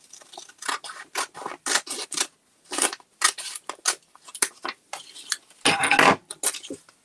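Scissors snipping through paper in a quick series of short cuts, about two a second. About five and a half seconds in comes a louder knock and rustle of paper handling.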